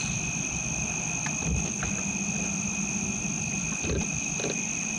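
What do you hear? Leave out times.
Steady night chorus of insects and frogs: two constant shrill trills at different pitches.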